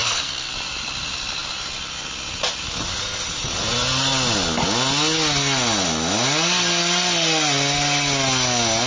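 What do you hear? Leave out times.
Chainsaw cutting a log, its engine pitch rising and sagging over and over as the chain bites and frees.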